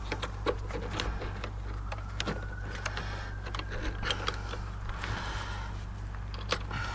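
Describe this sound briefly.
Scattered light metallic clicks and clinks as a stainless exhaust silencer's mounting bracket, bolt and washers are handled and fitted by hand.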